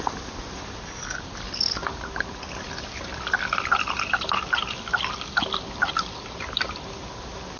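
Alcohol fuel trickling from a fuel bottle's spout into a Trangia spirit burner: a faint run of small drips and splashes from about three and a half seconds in to near the end.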